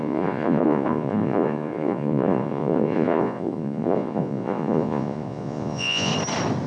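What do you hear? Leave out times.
Small Peckett 0-4-0 saddle-tank steam locomotive working slowly through the yard, with irregular exhaust beats and clanking of wagons and running gear.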